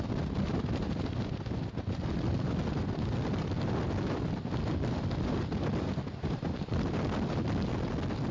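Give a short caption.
Hurricane-force storm wind buffeting the microphone: a loud, steady, rumbling noise with constant rapid flutter.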